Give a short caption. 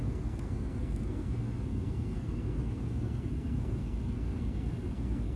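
Cabin noise inside a Boeing 737-900 descending on approach to land.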